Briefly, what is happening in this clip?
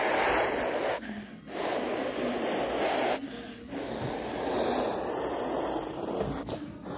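A child imitating a jet engine with the mouth: long breathy hissing whooshes, about five of them, each broken off by a short pause for breath.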